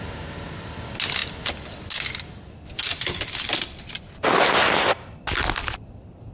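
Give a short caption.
A faint, steady high cricket trill.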